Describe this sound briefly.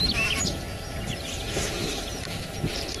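Small birds chirping and singing faintly over a low outdoor background hiss.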